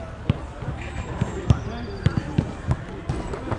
Serridslevvej, København, Danmark - sound of playing basketball.
Sound of playing basketball. Intens bumping of ball like big raindrops. recorded with Zoom h6. Øivind Weingaarde.
Region Hovedstaden, Danmark, 14 July 2022